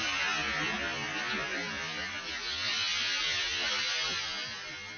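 Steady outdoor background hiss with no distinct events, fading out over the last two seconds.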